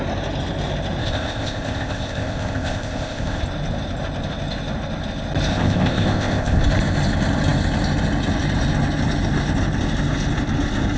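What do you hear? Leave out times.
YUMZ-6 tractor's diesel engine running steadily.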